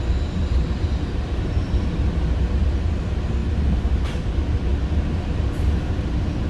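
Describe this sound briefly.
Commuter train running along the track, heard from inside the passenger car: a steady low rumble.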